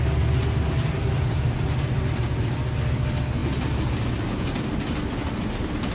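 Battery-powered toy train running on a plastic track: its motor and wheels make a steady low rumble, with faint clicking later on.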